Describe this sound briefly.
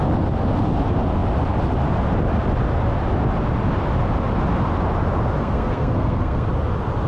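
A car driving at expressway speed: steady road and wind noise with a heavy low rumble.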